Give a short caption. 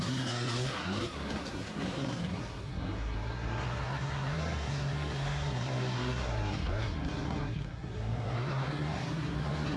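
Dirt bike engines revving, the pitch rising and falling with repeated throttle blips.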